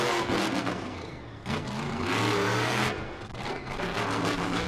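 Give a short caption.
Monster truck engine revving hard again and again, rising and falling in pitch.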